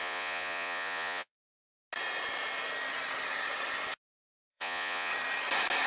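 Craft heat gun blowing steadily over a wet watercolor-crayon page to dry it, a steady airy whoosh with a faint high whine. It cuts out abruptly three times and gets much louder about five and a half seconds in.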